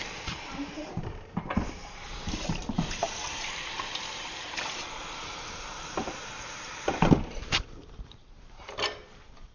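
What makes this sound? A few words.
water tap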